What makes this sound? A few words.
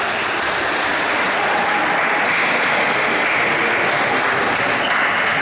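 applause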